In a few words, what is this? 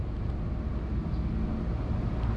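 traffic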